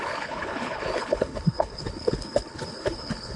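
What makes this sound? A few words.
knife chopping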